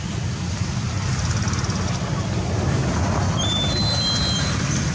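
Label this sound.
vehicle engine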